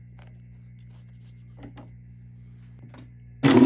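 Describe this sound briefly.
Light metal clicks and taps as a Jacobs drill chuck is tightened with a chuck key and a spot drill is fitted, over a low steady hum.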